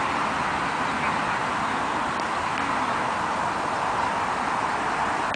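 Steady outdoor background hiss, then a single sharp crack near the end: a cricket bat striking the ball.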